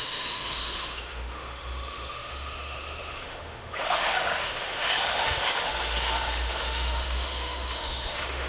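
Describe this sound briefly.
Traxxas Stampede 4x4 RC truck's brushless electric motor and drivetrain whining in three bursts, the pitch rising and falling with the throttle.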